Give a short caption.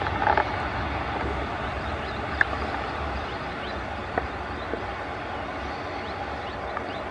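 Passenger train running away down the track after passing, its low rumble fading steadily.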